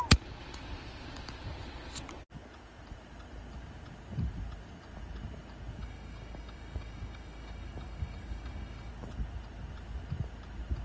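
Steady low rumble of wind buffeting the microphone, with scattered soft knocks from the phone being handled. Before it, a brief falling whistle-like tone and a sharp click are heard right at the start.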